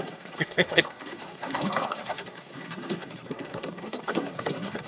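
Quick, rhythmic thuds and rustling of someone running across grass with the recording phone in hand, the phone jostling with each stride; the strokes are sharpest and most regular in the first second, then turn more even and blurred.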